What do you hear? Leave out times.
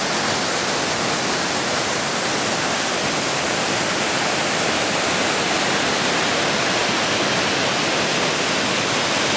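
Steady rushing of a mountain waterfall pouring down a rock face, an even hiss that does not let up.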